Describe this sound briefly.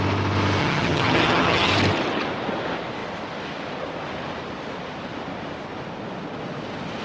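A fast inflatable boat's engine drones at high speed while water rushes and sprays along the hull.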